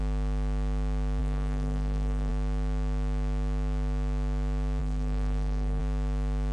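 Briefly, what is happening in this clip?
Steady electrical mains hum with a stack of buzzing overtones and a light hiss underneath, with no other sound.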